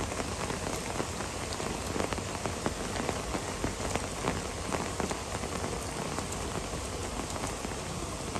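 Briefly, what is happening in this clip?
Heavy rain pouring down steadily: a dense, even hiss of rain on surfaces with scattered sharper drop ticks.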